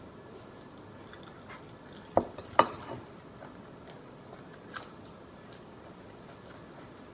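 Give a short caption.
Close-up chewing of raw shrimp, with soft wet mouth clicks throughout.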